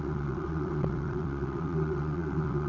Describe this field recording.
crossing the lake constance by boat with a contact microphone on it...